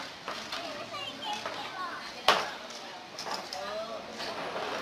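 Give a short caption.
Steady chatter of children's voices.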